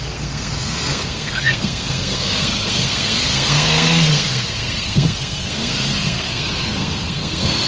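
Heard from inside a car driving through a flooded street in heavy rain: a steady hiss of rain on the windshield and water spraying from the tyres. The engine runs underneath, its note rising and falling, with a single knock about five seconds in.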